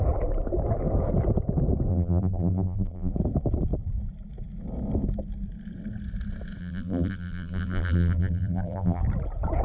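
Water sloshing and gurgling around an action camera as it goes under with a snorkeler. The sound is a muffled, rumbling wash that turns quieter while the camera is fully submerged, with a faint high whine in the middle.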